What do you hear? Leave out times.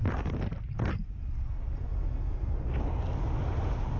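Rushing airflow over the microphone of a camera carried in flight under a speed wing: a steady, loud wind noise, heaviest in the lows.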